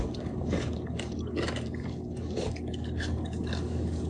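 A person chewing a boiled and dehydrated blacktail scorpion: faint, irregular crunches several times a second.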